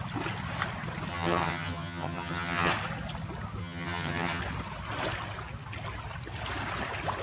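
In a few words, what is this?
boat wake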